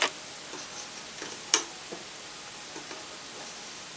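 Rubber loom bands being stretched and snapped onto plastic loom pegs: a few faint, sharp clicks, the two clearest about a quarter of a second in and near the middle, with softer ticks between.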